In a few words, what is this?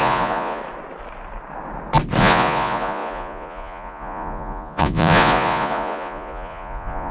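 revolver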